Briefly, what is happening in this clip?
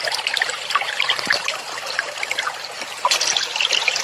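Shallow forest stream trickling and babbling over rocks, a steady hiss with many short, sharp clicks through it.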